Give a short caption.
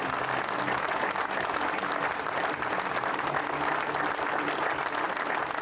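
Large audience applauding steadily and unbroken.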